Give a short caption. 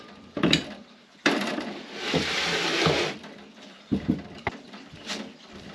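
Metal clicks and knocks from a threaded bushing press tool and a steel suspension arm being worked on a bench vice.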